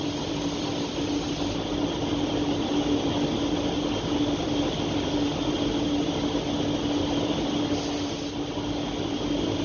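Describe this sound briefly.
Iwata Hakone spray gun hissing as it sprays clear coat, over the steady hum of spray-booth ventilation; the hiss brightens and fades several times as the gun works.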